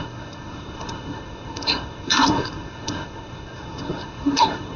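Sparse clicks and crackles of a 2-litre plastic bottle being cut and handled, with the loudest snap about two and a half seconds in and another near the end.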